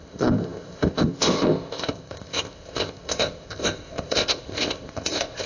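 Irregular metallic clicks and clinks of hand tools and parts being handled in a car's engine bay, spaced unevenly, with a few sharper knocks.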